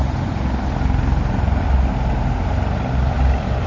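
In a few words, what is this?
helicopter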